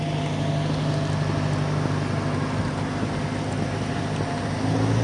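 Car engine running close by: a steady low hum over road noise. About four and a half seconds in, a second lower engine note rises and the sound grows a little louder.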